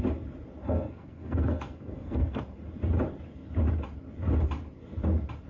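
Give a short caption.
Bosch Serie 6 front-loading washing machine tumbling a wet carpet in sudsy water.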